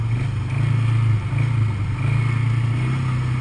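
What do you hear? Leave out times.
ATV (quad bike) engine running steadily while riding a dirt track, its pitch shifting with the throttle.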